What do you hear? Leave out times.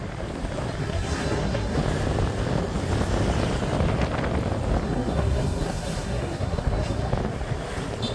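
Motor scooter riding through city traffic: a continuous low rumble of engine, road and wind.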